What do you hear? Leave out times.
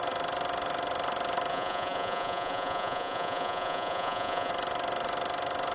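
A steady mechanical hum of a running machine or motor, made of several unchanging tones, with a few faint ticks.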